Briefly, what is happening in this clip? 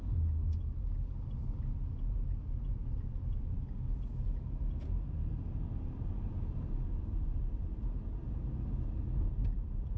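Dacia Duster's 1.2 TCe turbocharged four-cylinder petrol engine and tyres heard from inside the cabin while driving at town speeds: a steady low rumble of engine and road noise.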